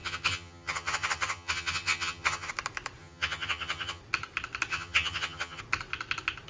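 Fast typing on a Keychron Q11 mechanical keyboard silenced with a masking-tape mod. Quick runs of key clicks come with short pauses between them and stop shortly before the end.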